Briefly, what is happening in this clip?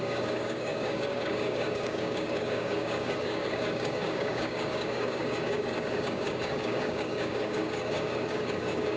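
Enco 9x20 metal lathe running steadily, its motor and gears giving a constant multi-tone whine, while a parting tool is fed in to cut off a small metal part.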